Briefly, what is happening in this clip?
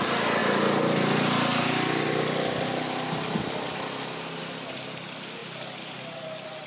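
Outdoor ambience.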